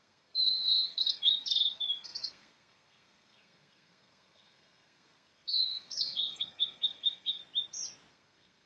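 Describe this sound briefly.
Male blue-and-white flycatcher singing.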